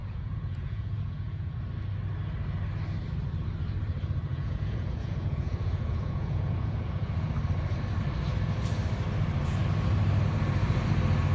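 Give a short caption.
Two 82 class diesel-electric locomotives at the head of a coal train approaching, their engines a deep rumble that grows steadily louder as they near.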